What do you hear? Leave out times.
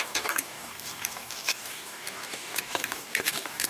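Electric drill spinning a sanding disc against the rusty steel blade of an old masonry trowel: a steady motor whine with gritty sanding noise, its pitch shifting as pressure changes.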